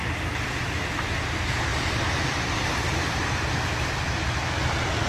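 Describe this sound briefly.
Small waves of a calm sea washing onto a sandy shore, a steady hiss of surf, with a low rumble of wind on the microphone underneath.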